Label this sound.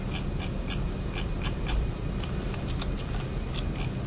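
mouse wheel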